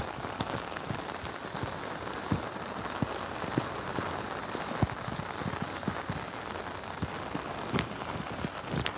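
Heavy rain falling: a steady hiss with many scattered sharp taps of individual drops striking nearby.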